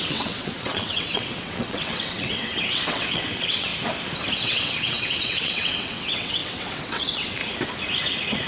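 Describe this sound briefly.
White-tailed deer stepping through dry leaf litter and twigs on a swamp floor, making scattered crackles and rustles.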